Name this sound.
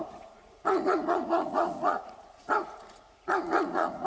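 dog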